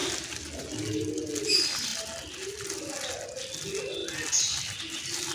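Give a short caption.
A dove cooing in a long series of short, repeated notes, with small birds chirping higher now and then.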